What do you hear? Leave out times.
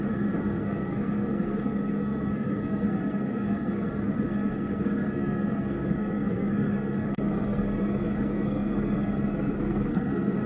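Steady drone of an aircraft engine, a strong low hum with several higher steady tones that shift in pitch a few times.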